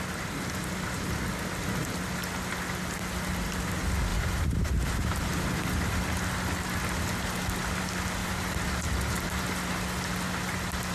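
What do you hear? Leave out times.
Steady rain falling on wet pavement during a thunderstorm.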